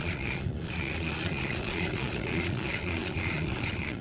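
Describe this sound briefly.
Spinning fishing reel being cranked, a steady rasping whir of its gears as a hooked fish is reeled in, with two brief dropouts.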